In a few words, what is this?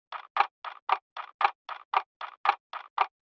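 clock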